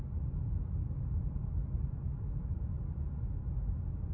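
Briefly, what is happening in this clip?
Steady low rumble of a 2005 Mercedes-Benz C320 cruising at a constant speed: road and tyre noise with its 3.2-litre V6 engine, heard from inside the cabin.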